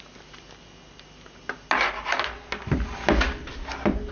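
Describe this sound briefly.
A coiled power cable being handled: faint rustling and ticks.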